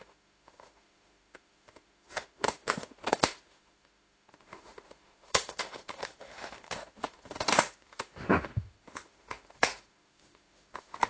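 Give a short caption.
Greenlight die-cast car blister pack being pried and torn open: irregular plastic crinkling and crackling, with sharp snaps of plastic and card now and then.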